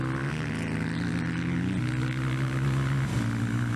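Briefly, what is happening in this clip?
Motor vehicle engine running at fairly steady revs.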